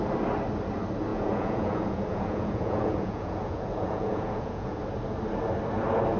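Steady engine drone with several shifting tones over a low rumble, holding at a constant level.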